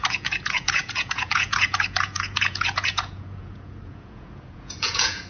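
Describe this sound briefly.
Metal spoon mixing an egg batter in an earthenware bowl.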